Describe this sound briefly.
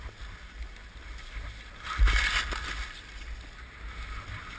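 Skis scraping and hissing through snow in a few swells as the skier turns, over a steady low rumble of wind on the microphone.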